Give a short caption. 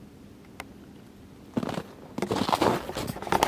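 Footsteps crunching through snow in two spells of walking.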